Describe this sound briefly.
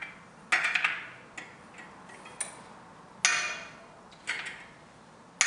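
Sharp metallic clicks and knocks from a spoke key working the spoke nipples and the wheel being handled.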